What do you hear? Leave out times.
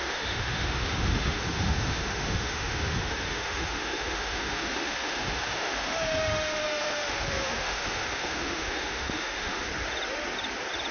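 Stream water rushing over rocks in a small cascade.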